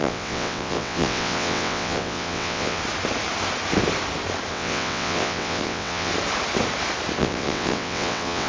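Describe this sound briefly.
Many fireworks and firecrackers going off at once: a continuous crackle with frequent louder bangs throughout.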